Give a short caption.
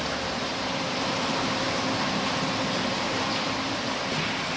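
Automatic car wash running: a loud, steady rushing noise of spray and machinery over a low mechanical hum.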